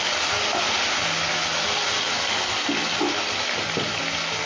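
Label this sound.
frying oil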